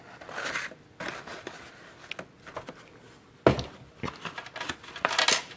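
Rustling and light tapping of a folded card-stock gift box being handled while twine is tied around it, with one sharp knock a little past halfway as the box is set down on the table, and a few small clicks and rustles near the end.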